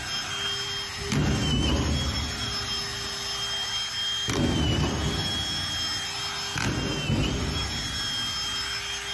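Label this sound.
screw gun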